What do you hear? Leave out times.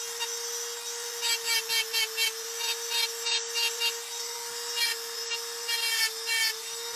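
Electric grinder running at a steady high whine while it grinds into granite, the grinding coming in quick uneven pulses as the tool is worked over the stone surface.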